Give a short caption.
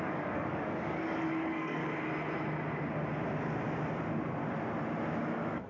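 Steady noise of city street traffic: a continuous wash of engine and tyre sound with no clear single event.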